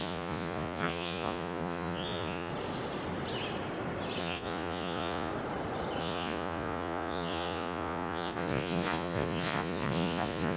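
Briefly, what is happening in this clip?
Outdoor ambience.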